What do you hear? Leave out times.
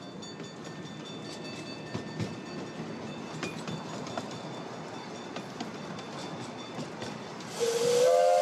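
Small steam locomotive's chime whistle over the steady running noise of the moving train.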